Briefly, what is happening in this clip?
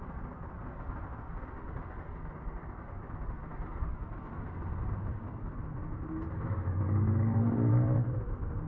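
Cable car gondola riding along its cable: a steady rumble and hiss from the moving cabin.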